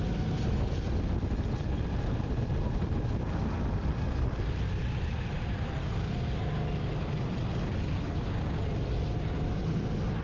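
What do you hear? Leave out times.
Kart engine running hard at racing speed, heard from on board, its pitch rising on the straights and dropping off into the corners several times.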